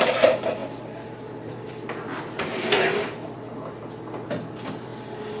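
Short clatters and knocks of hands handling an opened Keurig coffee maker and its power cord as it is plugged in, with two louder bursts, one just after the start and one near the middle.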